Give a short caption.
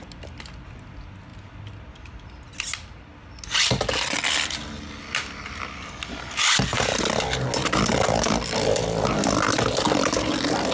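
Two Beyblade Burst spinning tops, Mirage Fafnir and Brave Valkyrie, spinning and colliding in a plastic stadium.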